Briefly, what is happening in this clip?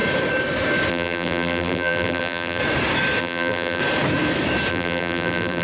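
Tank cars of a freight unit train rolling steadily past, with continuous wheel-on-rail noise and a steady high-pitched tone running over it.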